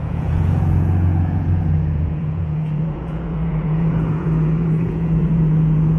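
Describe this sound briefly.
City street ambience: car traffic passing and passersby talking, over a steady low hum.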